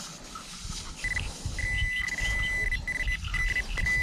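Metal-detecting pinpointer probe beeping as it is pushed through the sand over a buried target. A single high tone starts in short pulses about a second in and runs together into a near-steady tone, over a low rumble of handling and wind.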